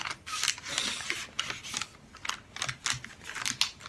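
Paper and plastic stationery being handled and shuffled: irregular light rustles and small clicks.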